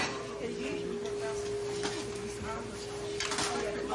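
Busy diner background: indistinct voices and chatter with a steady hum running underneath, and a few sharp clatters just after the start and again shortly before the end.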